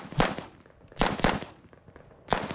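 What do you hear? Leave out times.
Rifle shots in quick pairs on a timed course of fire.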